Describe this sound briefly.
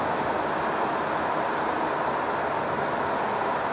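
Steady road and engine noise of a Hino Profia truck driving through an undersea road tunnel, with no changes or separate events.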